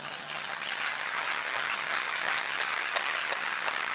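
Audience applauding, a dense clatter of many hands with a few sharp single claps standing out.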